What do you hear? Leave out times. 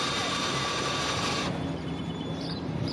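Cordless drill running steadily as it bores a hole through the gel coat and fibreglass of a sailboat hull.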